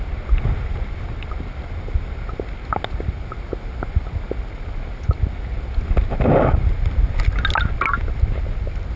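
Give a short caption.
Water sloshing and gurgling around an action camera dipped underwater while a peacock bass is released by hand, with scattered knocks and clicks.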